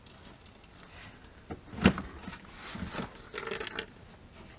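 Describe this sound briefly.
Hands working a plastic fuel-line disconnect clip loose on a fuel filter under a car: scattered rubbing, scraping and rag rustling, broken by occasional sharp clicks and knocks.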